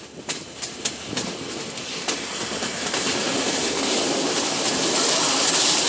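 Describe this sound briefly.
Sri Lanka Railways Class S14 diesel multiple unit running at speed, heard from inside at an open window: a steady loud rumble of wheels on rails with a constant clatter over the rail joints.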